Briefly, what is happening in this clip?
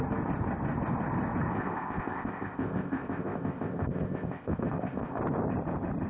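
CMB RB26 hydraulic rock breaker on a Kato HD1430 excavator hammering a dolomite boulder in rapid, evenly repeated blows, over the excavator's engine running.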